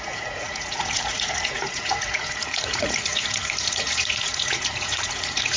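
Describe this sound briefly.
A tap running steadily into a sink, its stream falling over a cupped hand.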